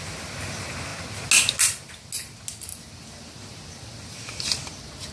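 Hand miter shear snipping through plastic fabric-wall track at a 45-degree angle: three sharp snaps in quick succession about one and a half seconds in, and a faint click near the end.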